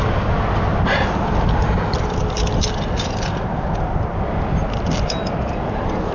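Metal climbing gear (carabiners on a harness rack) clinking and jingling in two short spells, about one and a half seconds in and again about four and a half seconds in, as the climber moves. Underneath is a steady low rumble of wind on the microphone.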